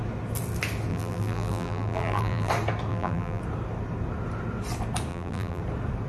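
Makeup items being handled: a few faint clicks and scrapes of small plastic containers and brushes, in three short clusters with the sharpest click about two and a half seconds in, over a low steady hum.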